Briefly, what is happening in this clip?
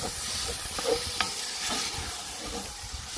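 Beef mince sizzling in a cast iron pot as a wooden spoon stirs and scrapes it, with scattered sharp clicks of the spoon against the pot.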